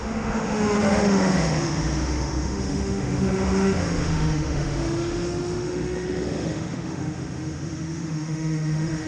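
Two-stroke Rotax kart engines running as other karts go by on the track: the pitch falls as one passes about a second in and again at about four seconds, then slowly climbs as a kart accelerates away.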